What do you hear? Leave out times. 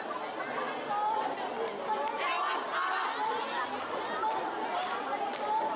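Crowd chatter: many voices talking at once.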